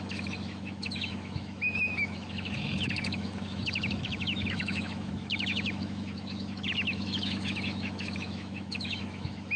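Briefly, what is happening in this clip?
A large mixed flock of migrating shorebirds peeping and calling.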